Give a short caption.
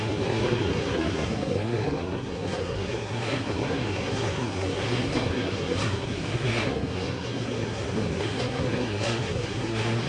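Container freight train passing close by: the wagons' wheels run over the rails in a steady rumbling roar with scattered sharp clicks and clacks.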